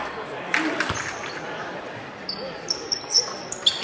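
A basketball knocking against the hoop and floor of a hardwood gym court about a second in, followed by a run of sneaker squeaks on the hardwood over a steady murmur of crowd voices in the echoing gym.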